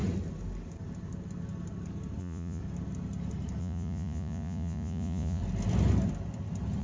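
Bullnose Ford F-150's 302 V8 idling just after being started, with a fast, even ticking over the idle and a brief rise in revs about six seconds in.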